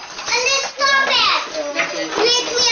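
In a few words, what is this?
children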